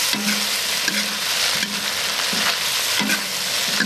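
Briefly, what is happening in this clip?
Shrimp and chicken feet stir-frying in hot oil in a wok: a steady sizzle.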